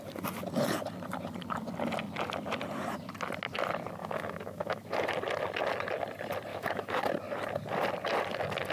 Court-St.-Étienne, Belgique - Dog eating
In the all-animals-eating collection, this is the time of the dog. On a bright sunday morning, Bingo the dog eats its food. It makes a lot of cronch-cronch, but also some pffff and burp... I have to precise this dog is completely crazed !